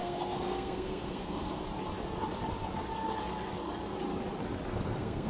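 Go-kart engine running under throttle on a wet track, its pitch rising and easing through the corners, over a steady rumble of tyre spray and wind on the onboard microphone.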